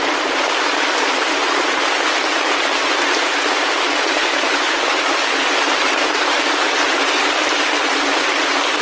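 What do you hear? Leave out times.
Steady forest rain: an even hiss of many falling drops with scattered individual drop ticks.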